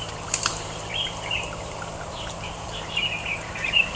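Small birds chirping again and again in short calls, with a couple of faint clicks about half a second in and near the end.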